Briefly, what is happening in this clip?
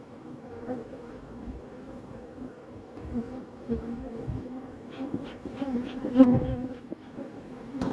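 Honeybee colony buzzing around an open hive as a frame is inspected: a steady hum, broken by several brief louder sounds.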